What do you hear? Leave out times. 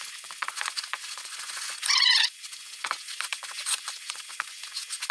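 Wooden spoon stirring flour and water into a shaggy dough in a plastic mixing bowl: soft scraping with irregular light taps of the spoon against the bowl.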